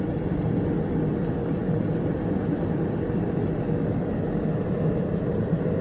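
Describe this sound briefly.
Propane burner firing into a small gas-fired metal-melting kiln, running steadily with a low, even rush, turned up a little to bring the kiln back up to melting heat.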